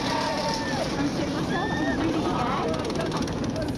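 Riders' voices, shouts and squeals over a steady noisy rumble from the roller coaster car as it tips over the edge of the vertical drop.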